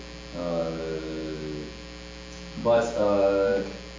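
Steady electrical mains hum from the sound system, with a man's drawn-out hesitant 'uhh' about half a second in and a short burst of voice near the end.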